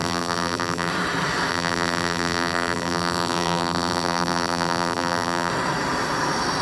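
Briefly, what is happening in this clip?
Handheld gas torch burning with a steady hiss, its tone sweeping slowly up and down several times as the flame is moved about.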